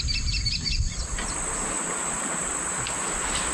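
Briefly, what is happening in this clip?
Outdoor riverside ambience: a steady high-pitched insect drone throughout.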